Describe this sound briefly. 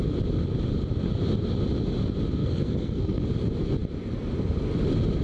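Motorcycle riding along a road: heavy wind rumble on the microphone, with the bike's engine and road noise beneath it.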